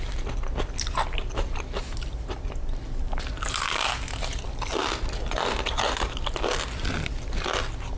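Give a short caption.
A person eating by hand close to the microphone: wet chewing with irregular crunchy bites. The crunches come in clusters.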